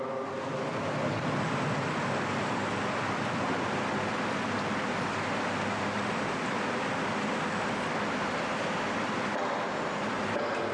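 Steady rushing room noise of a large prayer hall, with electric wall fans running and a faint low hum, while the congregation holds a silent prostration.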